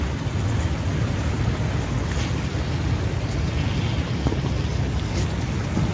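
Chicken pieces sizzling in hot oil in a black steel frying pan: a steady hiss with a few sharp spits.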